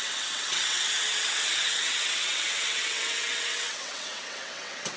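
Dyson Light Ball Animal upright vacuum cleaner running. Its rushing airflow and motor hum grow louder for about three seconds, then settle back, and a sharp click comes near the end.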